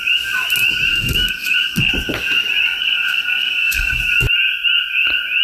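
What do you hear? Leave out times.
A steady chorus of coqui frogs: many quick two-note rising chirps overlapping without a break. Over it come a few knocks and scrapes as a knife cuts and peels a cassava root on a wooden cutting board.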